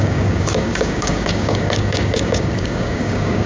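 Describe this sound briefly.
A quick run of about ten light, sharp clicks.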